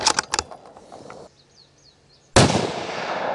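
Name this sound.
rifle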